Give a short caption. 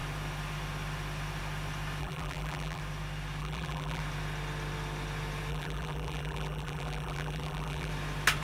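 Steady sound of farm diesel engines idling.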